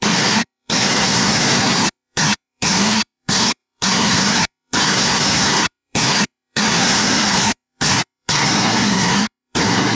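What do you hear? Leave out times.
Single-cylinder stationary diesel engine running steadily, driving a belt-driven band sawmill as a timber beam is fed through it. The sound cuts out for a moment over and over.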